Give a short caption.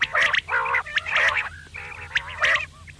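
Common quail calling in a fast, dense run of short repeated notes.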